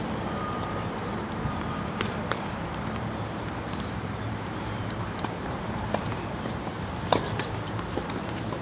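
Scattered sharp knocks of tennis balls on nearby courts, the loudest about seven seconds in, over a steady low hum.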